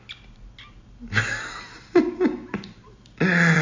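A man's soft, breathy laughter: a breathy exhale followed by a few short chuckles, then his voice starting near the end.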